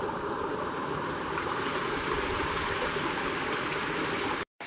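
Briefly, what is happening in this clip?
Running water of a mountain stream, a steady rush without pauses.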